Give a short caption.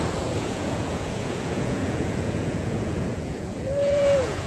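Ocean surf: small waves breaking and washing in.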